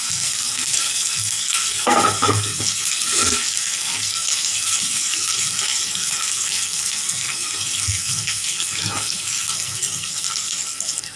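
Semolina-coated potato slices shallow-frying in oil in a nonstick pan: a steady sizzle with faint crackles, dropping away near the end.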